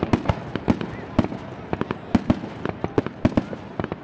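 Aerial fireworks bursting: a rapid, irregular string of sharp bangs, several a second.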